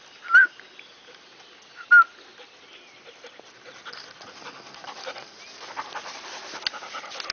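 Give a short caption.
German shepherd panting, with a few short, loud, sharp sounds.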